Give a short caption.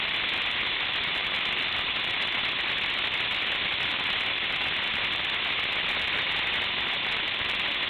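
Radio-controlled buggy driving on a paved path, heard through a camera mounted on the car: a loud, steady, harsh noise from the running car.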